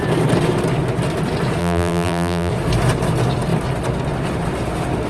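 Spray from an automatic tunnel car wash drumming on the car's windshield and body, heard from inside the car like rain, over a steady low hum.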